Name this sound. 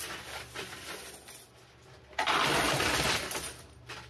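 coins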